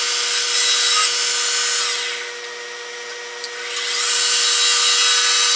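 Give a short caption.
Wood lathe running with a steady hum while a turning tool cuts a spinning cherry-wood spindle, a hissing scrape that comes and goes in short passes and longer strokes.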